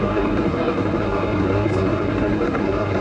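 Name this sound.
drill press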